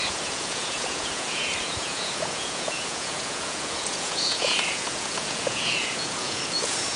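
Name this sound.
outdoor ambience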